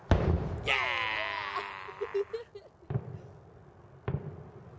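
Aerial firework shells bursting: one loud boom about a third of a second in, the loudest sound, then two softer booms about three and four seconds in.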